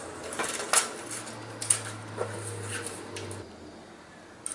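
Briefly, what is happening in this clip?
Slats of horizontal window blinds clattering and clicking as a kitten pushes its head and paws in and out between them. The clicks come irregularly, some in quick clusters.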